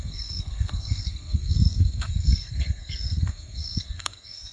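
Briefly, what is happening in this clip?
A white-eared opossum chewing a bird.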